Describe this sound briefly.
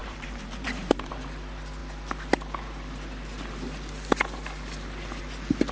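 Tennis ball struck back and forth by rackets in a clay-court rally, opening with a serve.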